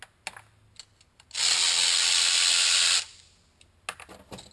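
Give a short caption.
Cordless electric ratchet running the nuts off a turbocharger's wastegate actuator.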